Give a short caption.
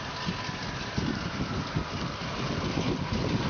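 Wind buffeting the microphone and the rumble of bicycle tyres rolling on concrete as the camera moves along with a fixed-gear bike held in a wheelie. A faint whine slowly rises and falls in pitch several times above the noise.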